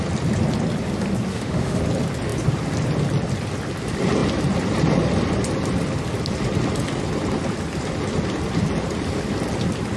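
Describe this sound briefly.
Steady rain falling.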